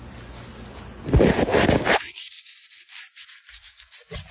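A phone's camera lens being rubbed clean of fog and oil, close on its microphone. Heavy rubbing strokes come about a second in, then lighter ones follow, over a low hum that cuts out about two seconds in.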